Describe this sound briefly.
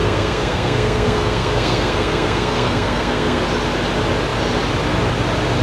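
Steady hiss with a low hum of room noise, no voices.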